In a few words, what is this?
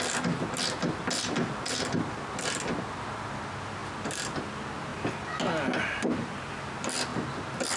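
ratchet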